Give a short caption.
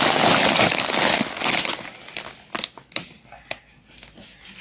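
Plastic food packaging crinkling as it is handled: bread bags and a crisp packet.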